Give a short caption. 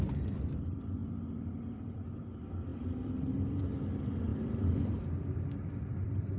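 Car driving along a road, heard from inside the cabin: a steady low rumble of engine and tyres.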